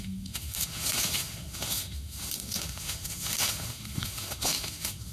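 Dry plant debris being rummaged through and pulled apart by hand: irregular crackling, crinkling and tearing.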